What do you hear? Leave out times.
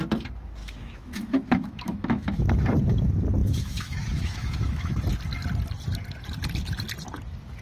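Water draining from a plastic tub through a sink waste, trap and long pipe, trickling and pouring steadily.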